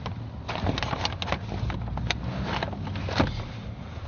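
Paper food bags rustling and crinkling, with scattered clicks and bumps from people moving about inside a car, over a low steady hum.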